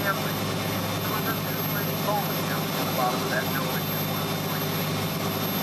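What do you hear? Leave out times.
Tour boat's engine running with a steady hum.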